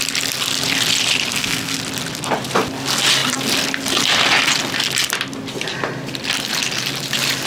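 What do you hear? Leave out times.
Kitchen food-preparation noise: irregular bursts of scraping and rustling.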